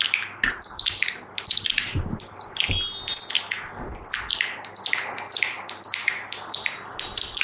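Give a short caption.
Fast, wet mouth sounds close to a microphone.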